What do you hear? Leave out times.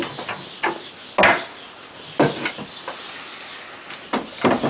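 Wooden parts of a beech spinning wheel knocking and clattering against each other and the wooden table as it is put together: a string of irregular knocks.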